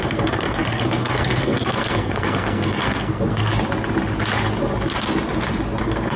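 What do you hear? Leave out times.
Foil-lined plastic snack packet crinkling and rattling as dried seaweed flakes are shaken out of it, in irregular sharp clicks and crackles.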